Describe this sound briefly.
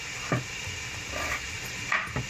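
Kitchen knife cutting peeled potatoes into cubes on a wooden cutting board: irregular sharp knocks of the blade meeting the board, a dozen or more.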